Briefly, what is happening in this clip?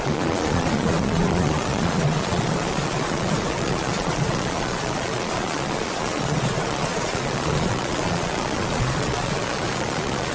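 Steady rain hissing, with low rolling thunder that swells and fades several times.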